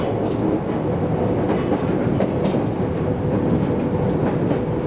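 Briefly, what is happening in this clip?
Kintetsu Minami-Osaka Line semi-express train running, heard from inside the passenger car.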